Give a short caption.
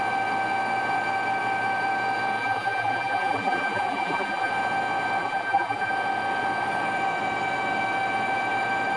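Helicopter cabin noise in flight: a loud, steady rush with several steady high whining tones over it.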